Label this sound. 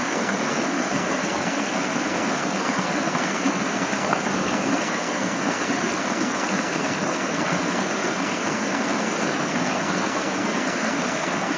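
stream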